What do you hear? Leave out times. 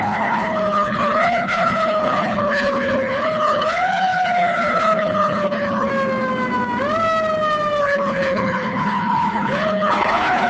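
Police emergency car's siren wailing, in repeated quick rises and slow falls.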